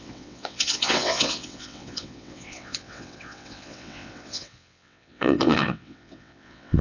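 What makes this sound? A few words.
cooking pot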